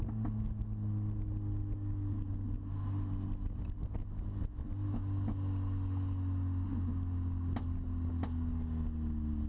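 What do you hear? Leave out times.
R53 Mini Cooper S supercharged four-cylinder engine with a straight-piped exhaust, heard from inside the cabin while driving in traffic. The engine note holds a steady pitch for long stretches.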